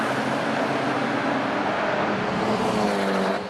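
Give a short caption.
Straight-piped air-cooled flat-six of a 1971 Porsche 911 at full race use, passing and accelerating several times. The engine note climbs and drops with gear changes.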